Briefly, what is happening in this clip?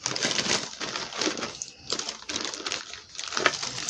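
A bag crinkling and rustling in irregular bursts as items are rummaged out of it, with a couple of short pauses.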